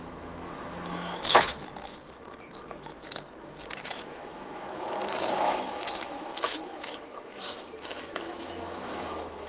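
Clicks and taps of small plastic toys and a cup handled on a tabletop: one loud knock about a second in, then a run of light clicks a few seconds later.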